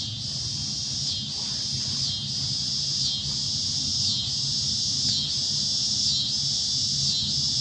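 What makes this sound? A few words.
insect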